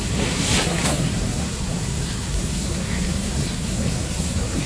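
A few faint, short bird chirps over a low steady rumble, mostly in the second half.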